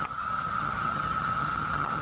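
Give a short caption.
Mass mating chorus of Brood II periodical cicadas (Magicicada): a steady, high, ringing drone with a low background rumble underneath.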